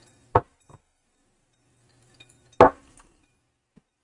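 Two brief sounds against near silence: a faint short click about half a second in, then a louder clink near three seconds, as a drinking glass is handled and set down on a table.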